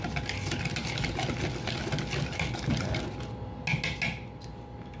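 A wire whisk stirring a thick ube filling in a glass bowl, the utensil scraping and tapping rapidly against the glass, with a few louder clinks about four seconds in before it goes quieter.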